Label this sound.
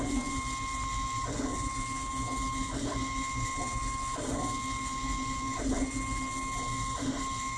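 film scanner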